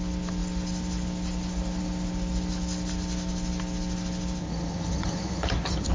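Blue oil pastel stick scratching and rubbing lightly across drawing paper as a sky is coloured in, over a steady electrical hum. A few light clicks near the end as pastel sticks are set down on the table.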